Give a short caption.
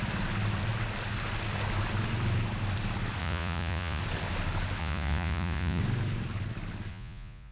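Bicycle tyres ploughing through floodwater: a steady rush and splash of water, with wind rumbling on the microphone.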